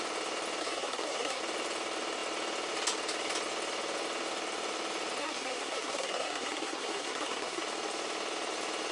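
Super 8 film projector running: a steady, fast mechanical clatter, with a single sharp click about two and a half seconds in.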